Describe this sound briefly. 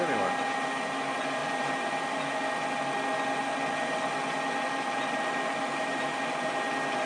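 Metal lathe, likely a Colchester Bantam, running under power feed while a tool turns down a steel bar: a steady gear whine with a constant cutting sound.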